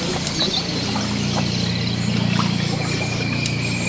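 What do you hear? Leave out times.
Swamp chorus of frogs and insects.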